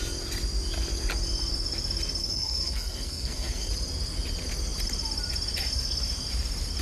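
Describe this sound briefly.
Night insects trilling: a steady high-pitched chorus that runs without a break.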